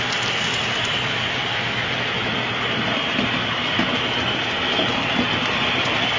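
HO-scale model trains running on the layout's track: a steady rolling noise with a low hum underneath.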